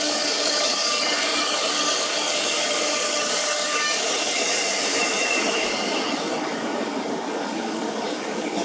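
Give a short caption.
A CNC router spindle routing a groove in MDF board: a steady high whine over a dense cutting noise.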